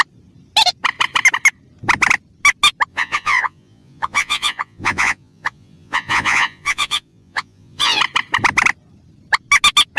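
Recorded lure calls of mandar (rail) birds, adults and chicks together: rapid runs of short, loud, harsh notes, each run lasting about half a second to a second, with brief pauses between runs.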